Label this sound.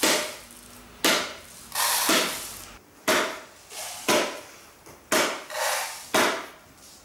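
knocking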